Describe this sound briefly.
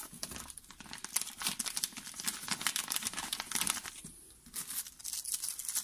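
Thin clear plastic bag crinkling as it is handled and pulled open, in irregular bursts of crackling with a couple of short lulls.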